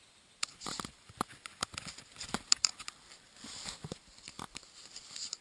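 Handling noise close to a body-worn camera's microphone: irregular clicks, knocks and rustling as the camera and clothing are moved about, dying down near the end.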